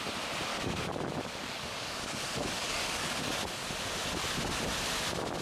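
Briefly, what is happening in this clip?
High river water rushing over a low overflow dam and churning below it, a steady noisy wash, heavily buffeted by strong wind on the microphone in irregular low gusts.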